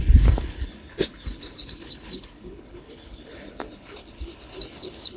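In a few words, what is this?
bird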